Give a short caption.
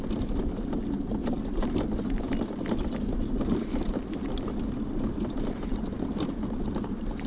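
Off-road mobility scooter driving over a bumpy grass track: a steady, rough rumble of the drive and the ride jolting the handlebar-mounted camera, with wind on the microphone.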